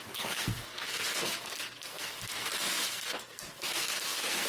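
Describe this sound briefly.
Packaging crinkling and rustling irregularly as it is handled and rummaged through.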